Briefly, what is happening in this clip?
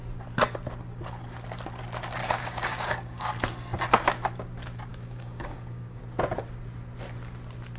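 Foil trading card pack wrappers crinkling and tearing as they are opened by hand.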